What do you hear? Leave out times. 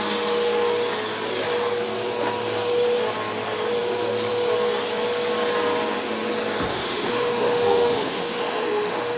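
Helix Turbo upright vacuum cleaner running with a steady motor whine while its hose wand is in use.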